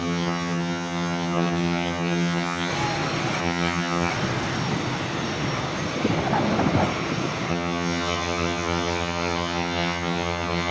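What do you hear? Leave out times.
Boeing 777-300ER's GE90-115B turbofans on low final approach.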